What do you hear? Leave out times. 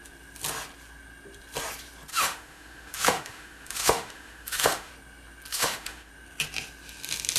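Kitchen knife slicing leek and perilla leaves on a wooden cutting board.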